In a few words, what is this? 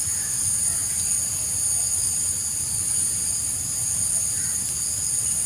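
chicken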